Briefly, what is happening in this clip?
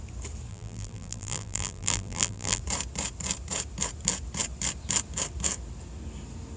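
Metal contacts of a Jeep Cherokee neutral safety switch rubbed back and forth on sandpaper to clean off dirt and corrosion. A few light scrapes.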